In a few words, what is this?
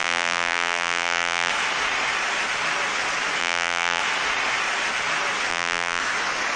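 applause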